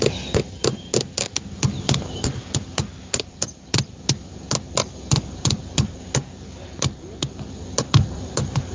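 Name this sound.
clicks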